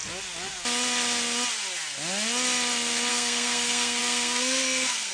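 Two-stroke chainsaw engine revving in quick up-and-down blips, then from about half a second in held at a steady high whine. The pitch sags briefly and climbs back, then falls away near the end.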